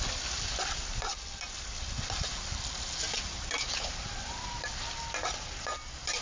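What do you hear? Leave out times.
Pork pieces sizzling in a metal wok while a metal wok spatula stirs and turns them, with frequent sharp clinks and scrapes of the spatula against the pan.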